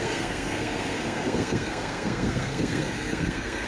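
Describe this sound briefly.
Steady outdoor background noise with a low rumble and faint, indistinct voices of people nearby.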